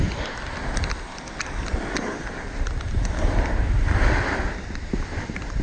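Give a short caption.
Wind buffeting the microphone of a camera riding on a moving snowboarder, a steady low rumble.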